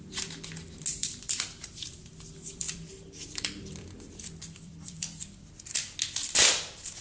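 Fingernails picking and scratching at a phone's plastic protective film, making scattered light clicks and ticks. Near the end the film gives one loud crackling rip as it is pulled away.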